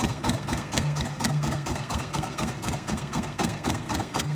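Small fishing boat's engine idling with a rapid, even chugging.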